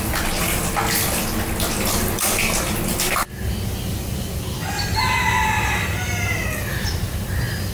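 Hands squishing and working marinated chicken pieces in a steel pot, with scattered soft clicks. After an abrupt cut, a rooster crows once for about two seconds, followed by a few short calls.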